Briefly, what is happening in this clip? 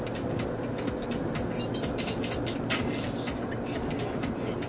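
Steady road and engine noise heard inside a Honda's cabin at freeway speed: a continuous tyre rumble and drivetrain hum, with a few faint ticks along the way.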